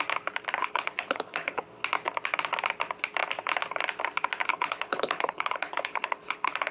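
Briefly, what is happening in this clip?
Steady touch-typing on a KBDfans 67lite R3 mechanical keyboard with lubed KTT Wine Red linear switches, foam-dampened case and XDA-profile keycaps: a dense stream of deep, muted 'thocky' keystrokes, broken by a few brief pauses.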